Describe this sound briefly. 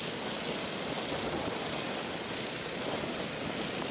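Heavy surf breaking and washing up the beach in a strong wind: a loud, steady rushing noise with no letup.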